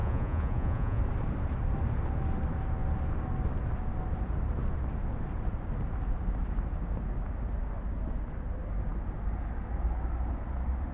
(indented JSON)
{
  "title": "Quai du Point du Jour, Paris, France - In front of TF1",
  "date": "2016-09-22 17:30:00",
  "description": "In front of the worst TV of the world ; a pilgrimage for us ! Enormous traffic noises.",
  "latitude": "48.83",
  "longitude": "2.26",
  "altitude": "30",
  "timezone": "Europe/Paris"
}